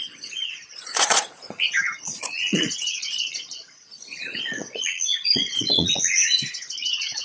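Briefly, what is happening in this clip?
Wild birds chirping and calling continuously in dry forest, many overlapping short chirps and trills.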